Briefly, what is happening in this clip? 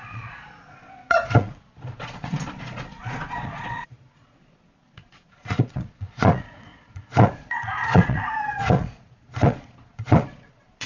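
Knife chopping carrot and potato on a wooden chopping board, in sharp irregular strokes.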